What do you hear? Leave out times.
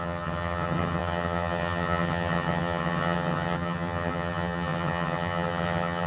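Caterpillar 3406 14.6-litre inline-six turbo diesel of a 1990 Kenworth T600 truck idling steadily.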